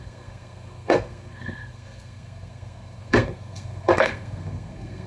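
Four sharp knocks of small plastic product bottles being handled and set down on a hard surface: one about a second in, then three more close together about three to four seconds in.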